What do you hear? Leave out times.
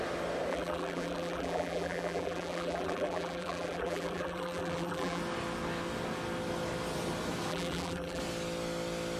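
Pressure washer running steadily, a constant machine hum under the rushing spray of its water jet hitting a mower.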